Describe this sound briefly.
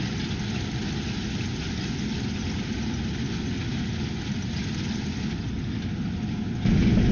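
Combine harvester running while cutting oilseed rape: a steady, low engine-and-machinery drone.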